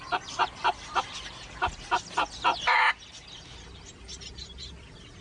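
Bantam hen clucking in a quick run of short clucks, about three a second, ending in one longer, louder call about two and a half seconds in. Young Sebright chickens peep faintly afterwards.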